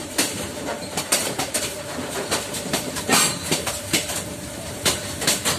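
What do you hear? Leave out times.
Passenger train running along the track, heard from a carriage window: wheels clacking over rail joints and carriages rattling in a dense, irregular stream of clicks and knocks over a low rumble. A faint steady tone runs underneath as the train rounds a curve.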